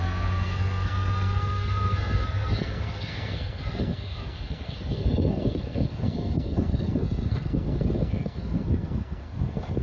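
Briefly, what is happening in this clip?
A motor vehicle's engine running.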